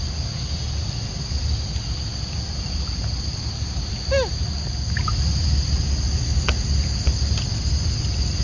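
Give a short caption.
Steady high-pitched drone of insects over a low rumble.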